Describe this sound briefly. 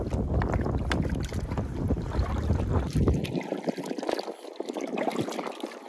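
Wind buffeting the microphone over small waves washing onto the sand.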